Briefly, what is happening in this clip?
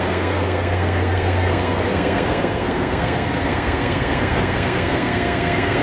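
A long freight train of coal wagons running past, its wheels clattering rhythmically over the rail joints.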